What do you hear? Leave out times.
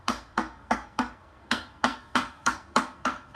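A hammer tapping a piston down through a ring compressor into the cylinder bore of an 8.3 L Cummins C-Series diesel block.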